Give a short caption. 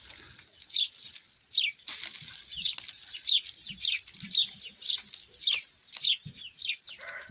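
Small birds chirping.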